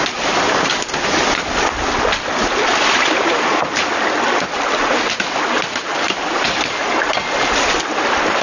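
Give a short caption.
Cut leafy branches and bamboo poles being handled and dragged, with frequent sharp cracks of snapping twigs and knocks, over a steady wash of shallow water.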